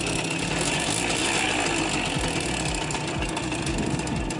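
Single-cylinder two-stroke Simson moped engine idling steadily.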